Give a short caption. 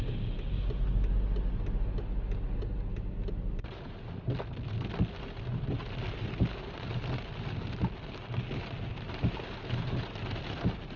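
A car driving through floodwater, its engine rumbling under the hiss and splash of water thrown up by the wheels.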